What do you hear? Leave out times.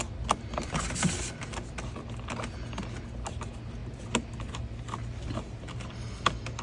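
Hand screwdriver backing out the Torx 20 screws that hold a car's glove box in place: a scattered run of small light clicks and ticks.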